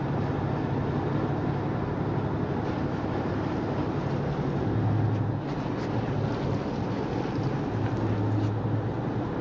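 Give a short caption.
Boat engine droning steadily while under way, with wind noise on the microphone and the rush of water.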